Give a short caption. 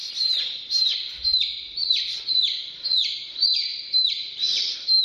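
A domestic chick peeping loudly, held in the hand.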